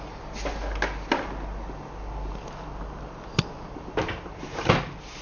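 Handling knocks and clunks as a Creality LD-002H resin 3D printer is lifted and set down on a metal baking sheet, the loudest clunk about four and a half seconds in as it lands on the tray.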